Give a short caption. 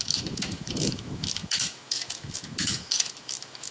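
Ratchet and torque wrench clicking on the cylinder head bolts of a BMW M52 straight-six as they get their first-stage tightening to 40 Nm. Runs of quick ratcheting clicks.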